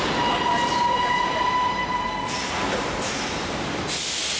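Soviet-built metro train braking to a stop at a station platform: a steady, high brake squeal with overtones for about two and a half seconds, then short hisses of air and a longer, louder hiss near the end as it comes to a halt.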